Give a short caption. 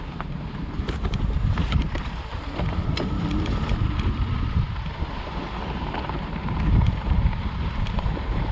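Riding noise from a RadRover electric fat-tire bike on a sandy dirt trail: wind buffeting the microphone and tyre rumble over the ground, with a steady faint whine and occasional knocks from bumps.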